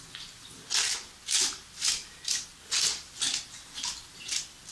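A brush drawn through a wet, shampoo-lathered curly wig in quiet, regular strokes, about two a second, starting about a second in.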